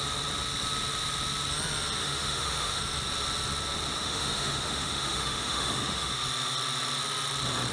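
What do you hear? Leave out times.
Quadcopter motors and propellers whining steadily, heard up close through the camera mounted on the drone.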